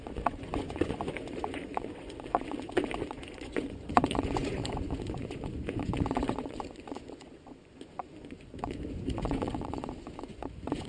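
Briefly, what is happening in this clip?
Mountain bike rolling down a rocky trail: tyres crunching over stones and the bike clattering, with irregular knocks throughout.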